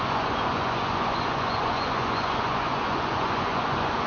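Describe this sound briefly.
Steady outdoor ambience: an even rushing hiss, with faint short high chirps now and then.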